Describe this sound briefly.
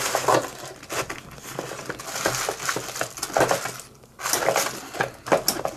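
Irregular clinks, taps and rustles of small tools and parts being handled on a workbench.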